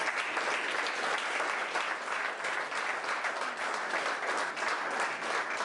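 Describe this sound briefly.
Small audience applauding.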